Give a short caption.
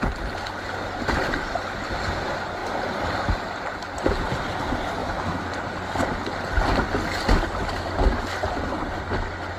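Fast river water rushing through rapids and slapping and splashing against the hull of an inflatable kayak, with many short splashes over a steady low rumble.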